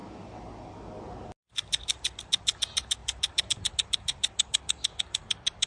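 A person making a fast, even run of kissing clicks with the lips to call cats, about eight a second for some four seconds, then stopping abruptly. Before it, a steady low background rumble.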